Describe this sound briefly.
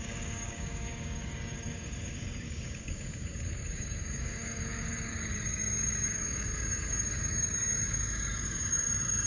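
Radio-controlled Magnus-effect twin rotorcraft flying.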